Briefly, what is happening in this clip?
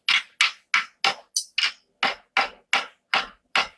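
Hand hammer striking a red-hot steel bar clamped in a bench vise.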